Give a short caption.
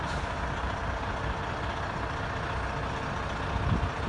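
Fire engine's engine running with a steady rumble and faint hum as the truck idles and moves slowly, with a few louder low bumps.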